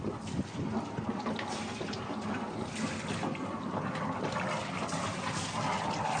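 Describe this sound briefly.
Yanmar 40 hp marine diesel starting from cold after preheating: a high steady beep.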